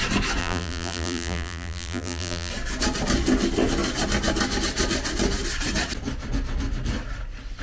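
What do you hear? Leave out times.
Tap water running into a sink, with rubbing and scrubbing.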